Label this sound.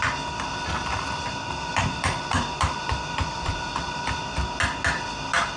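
baking pan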